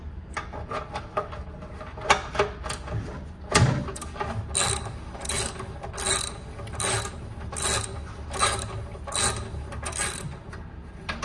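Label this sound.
ratchet wrench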